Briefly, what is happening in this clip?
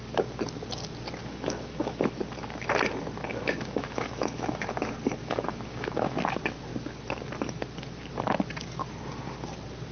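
Close-miked chewing and biting of a soft strawberry-and-cream mochi (yukiichigo), with many wet, sticky smacking clicks from the mouth and a few louder bites.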